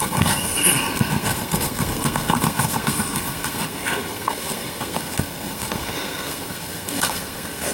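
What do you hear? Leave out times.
Plastic spudger scraping and clicking against a laptop's plastic base as an adhesive-backed strip is pried off.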